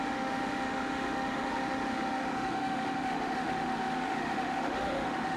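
Phatmoto Rover motorized bicycle's small four-stroke gas engine running steadily while riding, a constant drone with a steady high whine over it.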